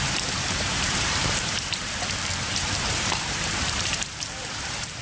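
Heavy rain falling steadily, a constant hiss with scattered sharp patters of drops.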